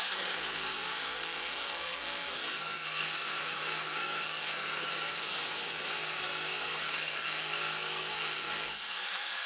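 Mains-powered SDS hammer drill boring a hole into a concrete floor to full depth, running steadily under load. Near the end it is switched off and the motor winds down with a falling whine.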